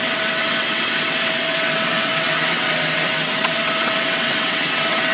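A motor running steadily: an even rushing whir with a constant mid-pitched whine, and a single click about three and a half seconds in.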